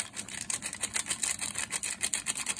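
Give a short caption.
Plastic seasoning sachet being shaken and tapped over a cooking pot to get the powder out.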